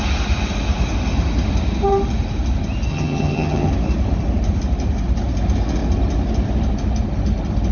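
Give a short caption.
Diesel locomotive engine idling steadily with a low rumble.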